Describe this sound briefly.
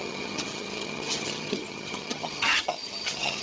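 Bricklaying: a steel trowel and bricks give scattered light clinks and knocks as bricks are bedded in mortar.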